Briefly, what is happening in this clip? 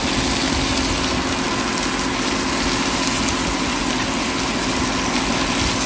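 Steady whirring hum and hiss of a running kitchen appliance fan.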